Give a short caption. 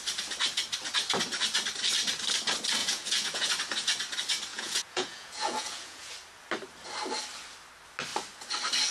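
Hand plane shaving wood across a box-jointed board, stroke after stroke.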